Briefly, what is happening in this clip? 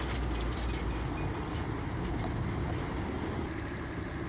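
Busy city street traffic: a steady mix of engine and tyre noise from passing road vehicles.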